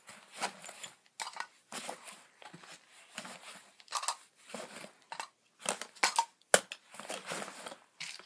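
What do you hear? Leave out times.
Fabric backpack rustling and crinkling as gear is pushed back into it by hand.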